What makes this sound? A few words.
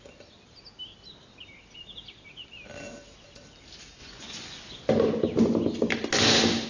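electric motor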